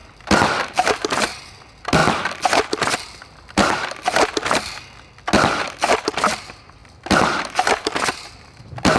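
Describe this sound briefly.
ZWQ S100 Nerf sniper blaster firing foam darts through a chronograph with no rifling on the barrel.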